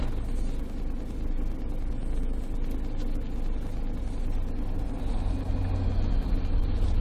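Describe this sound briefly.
Steady engine and road noise heard from inside a van's cab as it creeps along a street.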